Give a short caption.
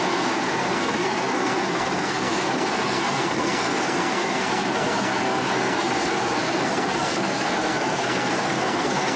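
Westland Sea King helicopter hovering close overhead, its rotors and turbines making a steady, loud drone that does not change.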